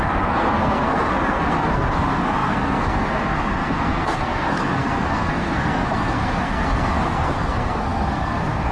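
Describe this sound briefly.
Road traffic on a wide city street.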